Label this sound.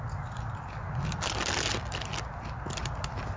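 chewing chips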